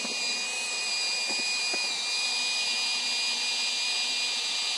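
Drill-driven paddle mixer stirring a herbicide mix in a sprayer tank, the motor whining steadily at full speed, its pitch dipping slightly about two seconds in.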